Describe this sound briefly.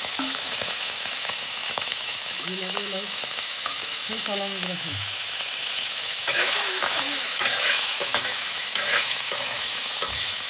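Toad meat sizzling as it fries in a hot pan, with a metal spatula scraping and clacking against the pan as it is stirred again and again.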